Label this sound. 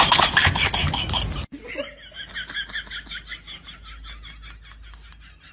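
laughter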